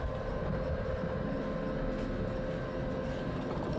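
Leitner platter ski lift running at its station: a steady mechanical rumble from the turning bullwheel and haul rope, with a faint steady hum that fades out near the end.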